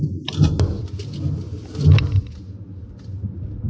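Road and tyre rumble inside a Lexus RX450h's cabin as the SUV swerves left and right. A few sharp clicks and knocks come through, and the loudest event is about two seconds in.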